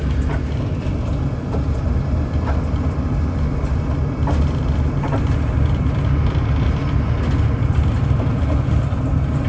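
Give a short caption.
Steady low rumble of a bus's engine and tyres on the road, heard from inside the passenger cabin, with a few faint rattles.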